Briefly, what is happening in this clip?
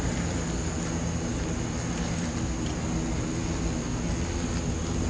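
Steady low drone of buzzing insect wings, from giant hornets caught on sticky traps and honeybees around the hives.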